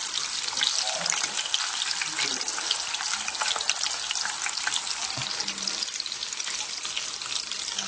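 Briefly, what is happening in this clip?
Wonton dumplings frying in oil in a pan: a steady sizzle with many fine crackling pops.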